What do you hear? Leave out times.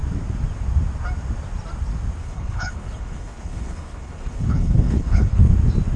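Geese honking.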